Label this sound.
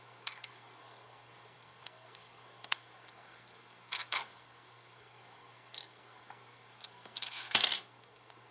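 Lego bricks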